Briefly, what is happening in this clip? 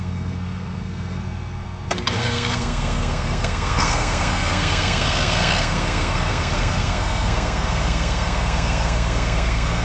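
Carrier heat pump outdoor unit switched back on after a new capacitor was fitted.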